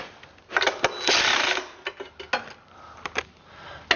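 Cordless impact gun on a long extension running in a burst of about a second, spinning off loosened catalytic converter nuts, followed by scattered metallic clicks and clinks of the socket and parts.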